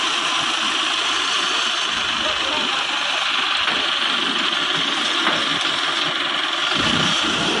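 Massey Ferguson 385 tractor's four-cylinder diesel engine running steadily with the sand trolley hitched, its note turning clearer and more even about six and a half seconds in.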